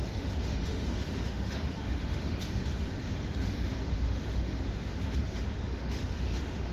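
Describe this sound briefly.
Freight train of hopper wagons rolling past at close range: a steady rumble of wheels on rail, with scattered clicks and clatter as the wheels pass over the rail joints.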